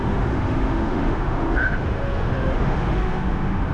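Acura TL V6 pulling hard through an RV6 J-pipe and high-flow cats just after the shift into third, with the drive tyres spinning and scrubbing as the car peels out on the second-to-third shift.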